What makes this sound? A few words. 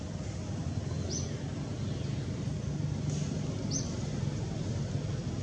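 animal call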